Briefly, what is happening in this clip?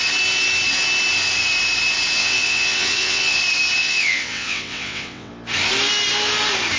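Old electric drill boring into a concrete-block wall, its motor whining steadily at high pitch for a long run.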